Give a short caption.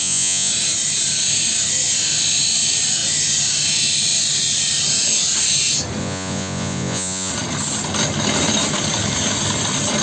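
Pillar drill press motor running steadily with a low hum and a mechanical hiss.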